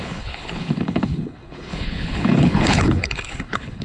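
Irregular knocks and water splashing around a plastic fishing kayak, with the loudest splash and knock about three seconds in.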